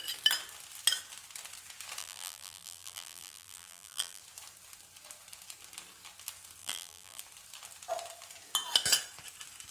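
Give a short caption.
Poha dosa batter sizzling on a hot tawa, with scattered crackles and a few sharp clinks of a steel spoon as oil is drizzled around the edge of the dosa.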